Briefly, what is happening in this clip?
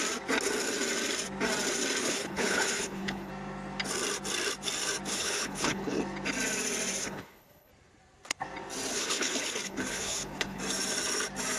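Gouge cutting a spinning wood blank on a wood lathe: a scraping, hissing cut made in many short, uneven strokes.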